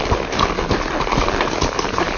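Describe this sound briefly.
Horses' hooves clopping on a gravel forest track: a steady, uneven patter of hoofbeats from the ridden horse and the horse just ahead.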